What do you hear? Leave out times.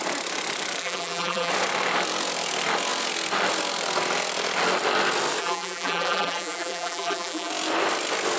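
Motor-driven cassava grater running steadily as peeled cassava roots are pressed against its grating wheel, a continuous grinding noise with a thin high whine over it.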